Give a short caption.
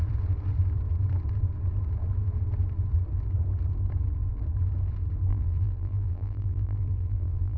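A car driving on a wet road, heard from inside the cabin: a steady low rumble of road and engine noise.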